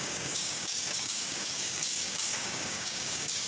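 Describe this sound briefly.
Groz-Beckert automatic drawing-in machine running, threading warp yarn through the heald wires: a fast, irregular mechanical clicking and clatter over a steady high hiss.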